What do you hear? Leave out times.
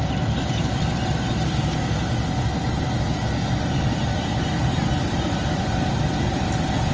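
Diesel-electric locomotive engine running as it hauls a passenger train slowly out and passes close by, the rumble growing louder.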